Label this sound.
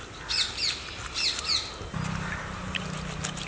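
pouring water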